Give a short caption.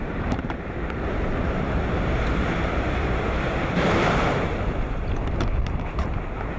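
Typhoon-force wind blowing in strong gusts, buffeting the microphone, with driving rain.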